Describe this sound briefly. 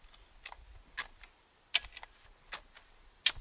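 A spade digging into garden soil: many short, sharp chops and scrapes of the blade at an uneven pace as a small planting hole is dug.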